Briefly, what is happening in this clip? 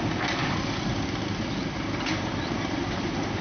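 Komatsu mini excavator's diesel engine running steadily.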